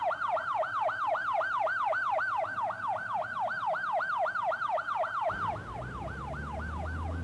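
Ambulance siren in its fast yelp, a rapid rising-and-falling wail repeating about four or five times a second. About two-thirds of the way in a low vehicle rumble comes in beneath it and the siren drops slightly in level.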